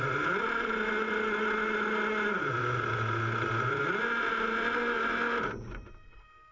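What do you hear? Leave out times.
Off-road RC car's motor running under throttle, its pitch stepping up and down several times as the car speeds up and eases off.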